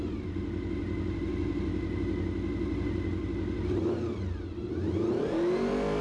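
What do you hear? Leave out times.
1995 Honda VFR750's 90-degree V4 engine idling.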